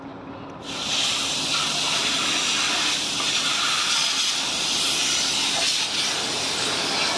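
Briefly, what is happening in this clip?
A quieter steady hum.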